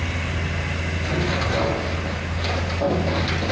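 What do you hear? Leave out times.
Hyundai wheeled excavator working: its diesel engine runs steadily while the arm swings and digs. A few sharp knocks and clanks of the bucket and soil stand out.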